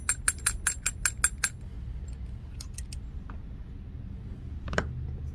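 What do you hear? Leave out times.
Deer hair being stacked in a hair stacker.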